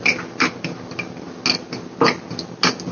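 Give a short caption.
Spatula stirring cashews in hot ghee in a nonstick frying pan.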